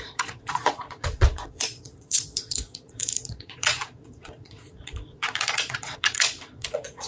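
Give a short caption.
Lego bricks being handled and pressed together: a rapid, irregular run of small plastic clicks and taps, with a couple of brief rustles.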